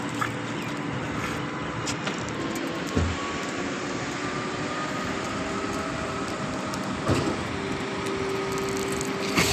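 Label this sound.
concrete pump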